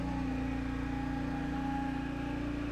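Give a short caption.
Engine of a Brouwer ride-on lawn roller running at a steady speed: an even drone with a constant higher whine over it.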